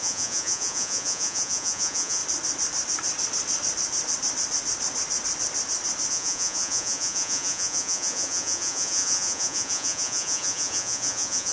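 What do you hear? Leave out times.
Steady, high-pitched insect chorus with a fast even pulsing, running unchanged throughout.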